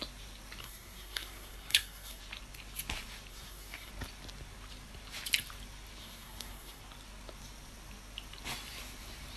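A person chewing a piece of chocolate with the mouth closed, with a few soft mouth clicks spaced a second or more apart over a faint steady low hum.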